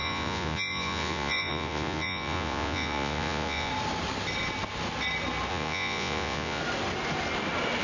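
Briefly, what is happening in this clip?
EMD F59PHI diesel locomotive running as it pulls a passenger train into the station, with a high bell striking at an even pace.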